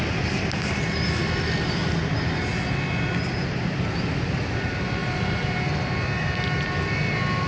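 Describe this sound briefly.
Steady low rumble of distant engines and traffic.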